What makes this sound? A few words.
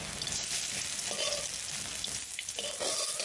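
frying food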